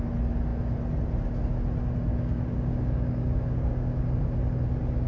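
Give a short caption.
A Volvo B7TL double-decker bus under way, heard from inside the lower deck: its diesel engine gives a steady low rumble.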